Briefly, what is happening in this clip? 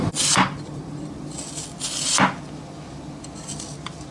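Kitchen knife slicing through raw potatoes onto a wooden chopping board.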